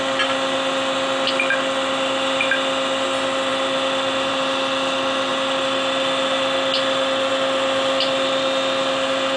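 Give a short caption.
Mori Seiki SL2 CNC lathe running with its spindle turning at a steady speed, driven by a Fanuc S12 main motor: a steady machine hum holding one pitch, with a few faint clicks.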